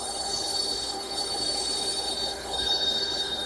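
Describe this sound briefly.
CNC router spindle running and its bit cutting into a wooden sheet: a steady whine with several held tones over the rasping noise of the cut.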